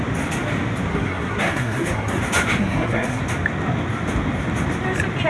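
Strong gusty wind blowing on the microphone with choppy lake waves breaking and splashing against a wooden dock, a steady rushing noise; faint voices call out over it.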